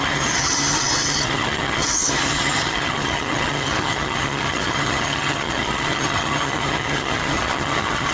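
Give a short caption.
Electric lapidary grinding machine running steadily with a hum and a thin whine while an opal is held against its wet grinding wheel, with several short bursts of grinding hiss as the stone is pressed on.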